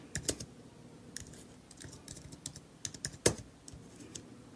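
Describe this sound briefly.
Typing on a computer keyboard.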